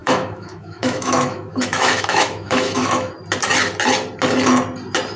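A steel ladle scrapes and stirs thick white-chocolate fudge mixture around an aluminium kadai, metal rubbing on metal, in repeated strokes about two a second. The bottom is being scraped to keep the fudge from sticking.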